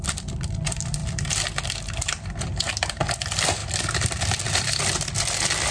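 Clear plastic bag crinkling and rustling as a cardboard sticker box is unwrapped from it, a dense stream of small crackles.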